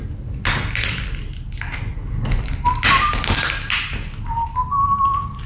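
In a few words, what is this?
plastic packaging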